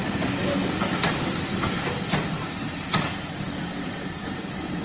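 Steam-hauled heritage passenger coaches rolling slowly past on the rails: a steady low rumble with a hiss of steam escaping from beneath the coaches. About three brief, sharp metallic sounds come from the running gear along the way.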